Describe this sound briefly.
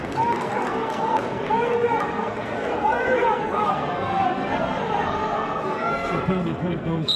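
Spectators and coaches shouting in an echoing gym during a wrestling bout.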